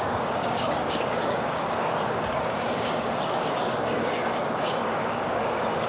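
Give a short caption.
Woodland ambience: a steady rushing background noise with many short, high, thin chirps from small birds scattered throughout.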